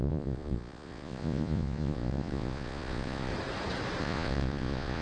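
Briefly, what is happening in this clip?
Steady rain with rolling thunder, a deep rumble under the rain's hiss.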